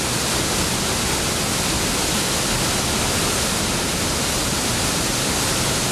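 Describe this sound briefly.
Mountain waterfall pouring into a rock plunge pool.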